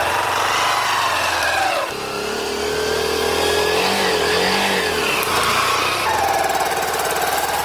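Motorcycle engine running as the bike rides off carrying two people, its pitch rising and falling as the rider works the throttle.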